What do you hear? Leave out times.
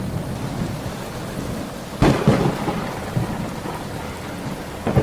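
Thunderstorm: thunder rumbling over a steady hiss of rain.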